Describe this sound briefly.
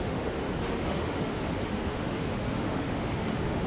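Stormy ocean: heavy, large waves breaking under high winds, a dense, steady rush of water and wind that slowly swells and eases.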